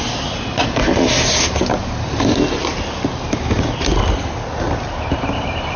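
Irregular scuffs, rustles and a few sharp clicks from someone moving about with a handheld camera in a small stone chamber. They come thickest a little over half a second in and again near the middle, over quiet room tone.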